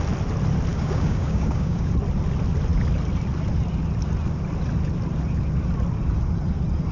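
Wind buffeting the microphone as a low, uneven rumble, over a light wash of open water.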